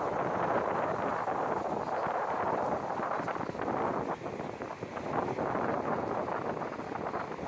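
Steady ocean surf washing onto the beach, mixed with wind buffeting the microphone.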